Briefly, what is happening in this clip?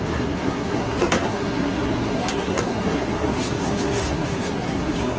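Handling of a TCL 55-inch LED TV's glass LCD panel as it is lifted off the backlight frame with suction cups: a few sharp clicks and taps.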